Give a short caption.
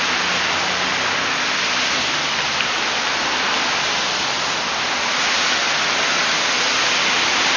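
Steady hiss of rain falling, with slight swells in loudness.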